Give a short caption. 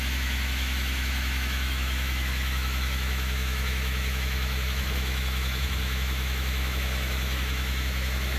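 Rollback tow truck's engine idling steadily with a deep, even hum while its hydraulic bed tilts back.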